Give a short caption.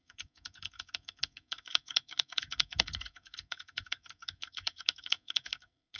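Typing on a Redragon mechanical keyboard: fast runs of key presses in several bursts broken by short pauses.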